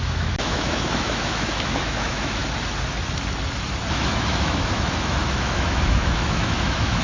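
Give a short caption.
Heavy surf from a typhoon swell crashing continuously onto the shore, rocks and breakwater, with wind rumbling on the microphone. The sound of the surf shifts abruptly several times.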